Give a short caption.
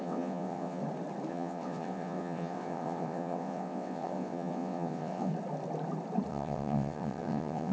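Steady underwater ambient noise, an even rushing hiss picked up by an underwater camera on the seabed.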